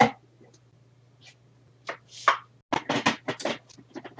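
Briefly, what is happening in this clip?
Hard plastic Ninja blender cups, jars and lids being handled: irregular clicks and knocks as they are set down and fitted onto the motor bases.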